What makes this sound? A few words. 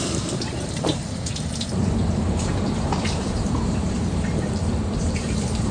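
water tap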